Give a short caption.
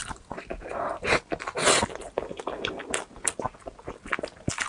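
Close-miked eating sounds of a person biting and chewing cream desserts: wet mouth smacks and many quick, uneven crisp clicks.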